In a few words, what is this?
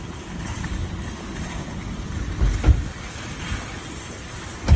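wind noise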